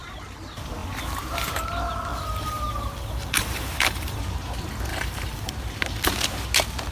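Pruning shears snipping pomelo twigs: four sharp clicks in two pairs, each pair about half a second apart. A faint drawn-out call is heard in the background before the first snips.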